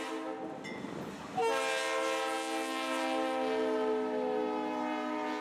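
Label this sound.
train horn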